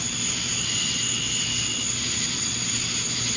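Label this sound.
insect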